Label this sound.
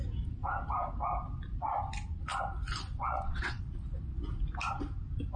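dog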